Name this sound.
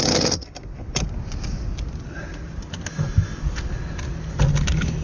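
power screwdriver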